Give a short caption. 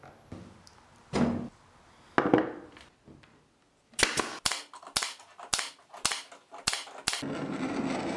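Carbide paint scraper rasping over a wooden dresser, stripping old paint and finish from the veneer.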